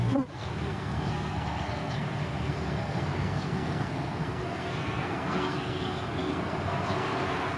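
Small dump trucks' diesel engines running steadily while the trucks move loads of soil. There is a single sharp pop about half a second in.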